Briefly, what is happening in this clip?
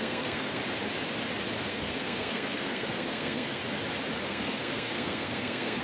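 A steady, even rushing noise that does not change and has no separate sounds in it.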